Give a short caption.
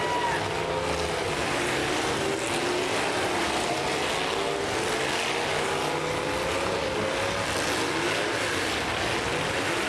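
Several demolition derby trucks' engines revving together, each pitch swooping up and down as they accelerate and back off between hits.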